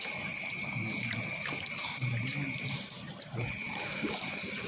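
A group of people eating rice and buffalo-skin krupuk crackers by hand from a long communal spread: light crunching and small clicks with faint low voices. Under it runs a steady high-pitched whine that breaks off for about half a second around three seconds in.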